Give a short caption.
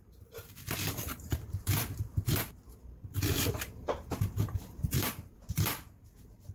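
Kitchen knife cutting through an onion on a metal cutting board: a run of irregular sharp knocks and slicing clicks, some with a dull thud as the blade meets the board.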